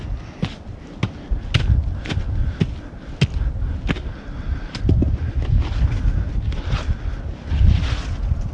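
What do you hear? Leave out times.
Gloved hands scraping and digging wet soil and snow out of a trap bed, with many small clicks and knocks of pebbles and of a steel foothold trap being handled and set into the hole.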